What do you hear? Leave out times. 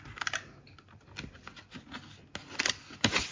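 A plastic binder pocket and paper banknotes being handled: scattered crinkles, rustles and sharp clicks.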